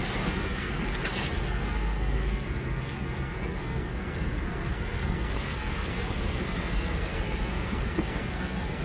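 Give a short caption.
Jeep Wrangler JL crawling along a rough dirt trail: a steady low rumble of engine and tyres.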